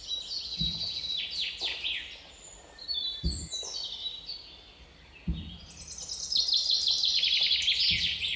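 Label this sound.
birds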